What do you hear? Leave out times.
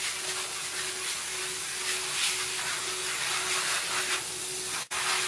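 High-velocity pet dryer blowing air through its hose onto a small dog's coat. It makes a steady rushing hiss over a constant motor whine, swelling and easing as the nozzle moves over the coat.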